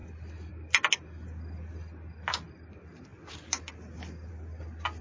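A handful of sharp clicks and taps, two loud ones close together about a second in and a few more spread through, over a steady low hum. Faint, regular insect chirping runs underneath.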